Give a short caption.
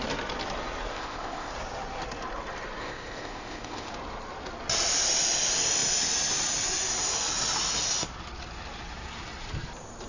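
Bowande Gauge 1 live steam GWR 14xx tank locomotive hissing steam.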